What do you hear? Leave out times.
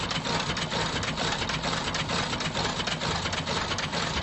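Heavy industrial boot-stitching machine sewing a Goodyear-style welt: a fast, even, mechanical rattle of stitches that keeps up steadily.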